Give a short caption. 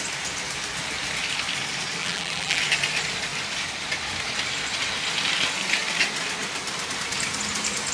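Motorized LEGO train running on plastic LEGO track: a steady clattering hiss of many small clicks from the wheels on the rails, swelling a few times as the train passes closer.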